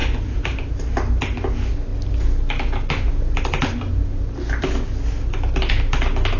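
Typing on a computer keyboard: quick, irregular keystroke clicks in short runs.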